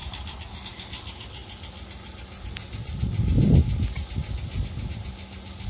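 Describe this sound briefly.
Red funicular car and its track running past, a steady low mechanical rumble with a faint hum.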